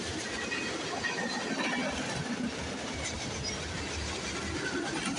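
Freight train cars passing close by: a steady rumble of steel wheels rolling on the rails, with a running clatter of knocks from the wheels over the track.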